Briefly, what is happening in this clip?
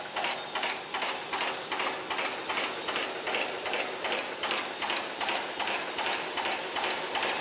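RA-15S screw cold heading machine (a header for self-tapping screws) running at production speed.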